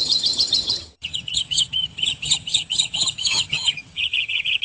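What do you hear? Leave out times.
Small birds chirping in quick repeated high notes.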